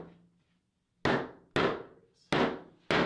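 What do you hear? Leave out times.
About ten sharp knocks on a wooden cabinet carcass as it is put together, irregularly spaced, each dying away quickly with a little room echo.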